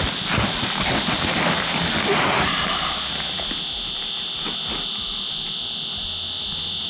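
Rustling and knocking of people handling gear and moving in heavy winter clothing on snow, for about the first three seconds. After that only a steady, high-pitched whine remains.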